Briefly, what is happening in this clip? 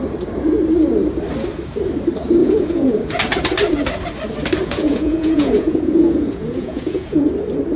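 A flock of domestic pigeons cooing continuously, many overlapping rising-and-falling coos.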